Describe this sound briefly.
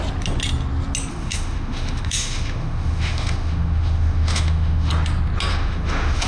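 Irregular metal-on-metal clicks and clinks as a valve spring compressor tool and 3/8-inch breaker bar are fitted under the camshaft and onto a valve spring of a Ford 4.6 SOHC cylinder head.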